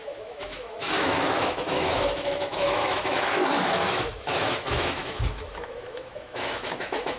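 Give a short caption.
Handling noises from a refrigerator's top door hinge and wiring: a cable and the metal hinge bracket rubbing and scraping against the plastic and sheet-metal cabinet, with a few small knocks.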